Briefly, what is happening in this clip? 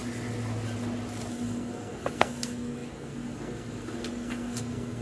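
Low electrical hum that comes and goes.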